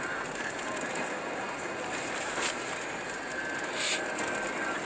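Steady road and tyre noise inside the cabin of a Honda Passport driving over a snow-covered road, with a few light clicks and a short hiss about three and a half seconds in.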